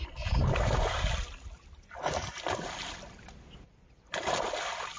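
Water splashing in three short bursts, about a second in, midway (with one sharp click) and near the end, in shallow water where a hooked fish is being played.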